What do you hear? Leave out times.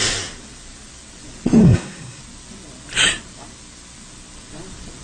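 A man sighing and breathing in a pause.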